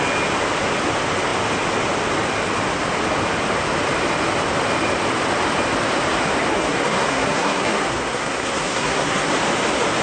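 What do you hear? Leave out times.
Steady, dense din of textile mill machinery running on the factory floor.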